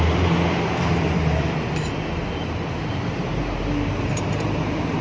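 Steady background hum and hiss with a low rumble that is strongest in the first second or so, and two faint light clinks, about two seconds in and near the end.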